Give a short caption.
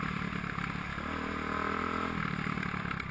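Dirt bike engine riding a rough trail, its pitch rising and falling as the throttle opens and closes.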